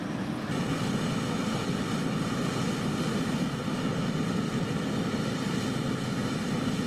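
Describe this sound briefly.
Volvo BM S830 combine harvester working in barley: its engine and threshing machinery running steadily, a loud even drone.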